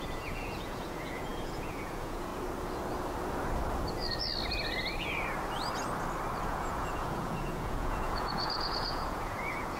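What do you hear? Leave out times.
Outdoor ambience: a faint, steady hush with birds chirping and trilling now and then, in short clusters of high calls.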